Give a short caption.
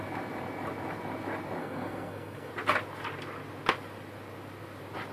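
HP LaserJet 1300 laser printer running through a print.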